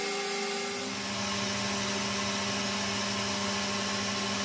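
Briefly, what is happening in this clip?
Metal lathe running with a steady whine from its motor and gears, the spindle turning a small metal part.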